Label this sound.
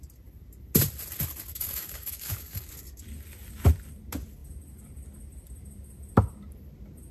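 aluminium foil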